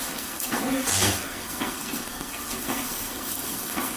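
Goat kids moving about in straw bedding, with faint rustles and small clicks; about a second in, one short, loud, noisy sound from a kid.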